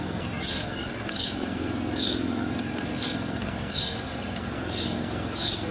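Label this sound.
woodpecker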